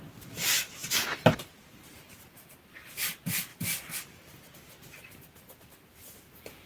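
Hands working soft dough on a wooden board: short rustling handling noises, with one sharp knock a little under one and a half seconds in and a second cluster of rustles and taps around three and a half seconds in.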